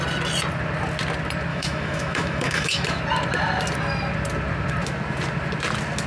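Sharp clicks and taps of eggshells being cracked with a knife and against a bowl, about ten in all, most of them clustered in the middle. Chickens cluck in the background over a steady low hum.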